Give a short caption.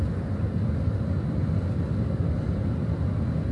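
Steady rushing noise inside an Airbus A380's cabin during descent, from airflow and engines.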